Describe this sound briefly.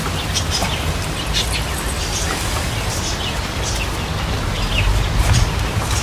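Birds chirping on and off, short high calls scattered throughout, over a steady low rumble.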